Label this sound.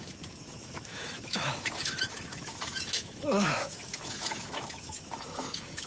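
animals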